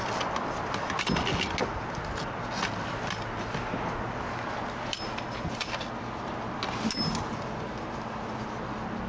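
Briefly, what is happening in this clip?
Scattered metallic clicks and clinks of strap buckles and a snap hook as nylon webbing straps are fastened around an aluminium crossbar, over a steady background hiss.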